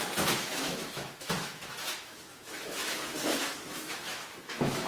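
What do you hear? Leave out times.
Five-and-a-half-week-old puppies playing and wrestling, giving scattered short whimpers and yelps amid scuffling.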